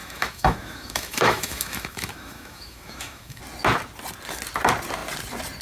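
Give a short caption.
Handling noise at a workbench as a small inflatable's blower motor and its nylon fabric are moved about: a handful of short sharp clicks and knocks.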